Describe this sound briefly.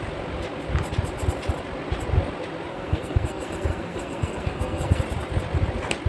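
Pencil scratching on sketchbook paper as outline strokes are drawn, with a couple of small clicks and soft low bumps throughout.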